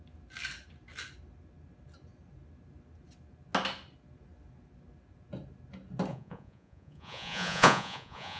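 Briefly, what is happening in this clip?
Cordless rivet gun setting blind rivets through the gussets of a robot chassis frame: four short whirring runs of its motor, each with a sharp snap as the rivet's mandrel breaks off. Light clicks of handling come in between.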